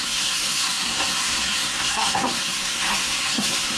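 Chicken kabobs and vegetable skewers sizzling on a hot grill, a steady hiss, with a few light clicks and knocks about two seconds in and again near the end as the skewers are turned.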